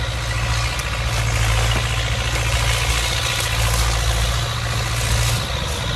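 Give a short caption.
Old Belarus MTZ tractor's diesel engine running steadily under load as the tractor tills the soil.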